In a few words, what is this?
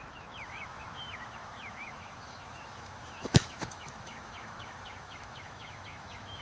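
football kick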